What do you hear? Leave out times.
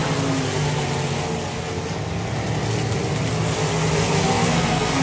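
Several winged sprint cars' V8 engines running together around a dirt oval, their pitches rising and falling as the cars lap.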